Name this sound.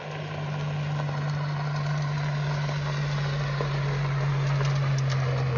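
car engine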